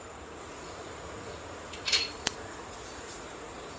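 A small glass bowl clinking against a hard surface: a short ringing clink about halfway through, followed half a second later by a sharper click.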